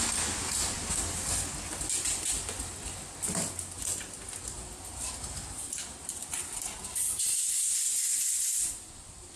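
Tools and metal motor parts handled on a workbench, clicking and clinking over a steady low hum. About seven and a half seconds in, a hiss lasting about a second and a half.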